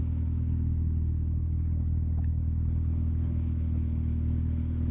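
1988 Mazda 323 GTX's 1.6-litre 16-valve turbocharged four-cylinder idling steadily, a smooth low purr from the exhaust.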